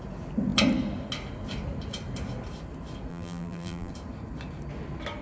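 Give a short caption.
Metal parts and hand tools clinking and knocking in a workshop: scattered light ticks.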